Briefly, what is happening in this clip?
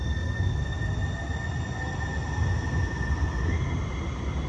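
Siemens S700 light rail train pulling out and passing close.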